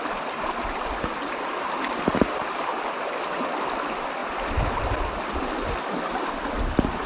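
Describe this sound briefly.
Steady rush of a small river running over a shallow gravel bed, with wind buffeting the microphone now and then.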